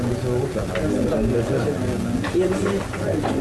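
Indistinct chatter of several people talking away from the microphone, with a few light clicks.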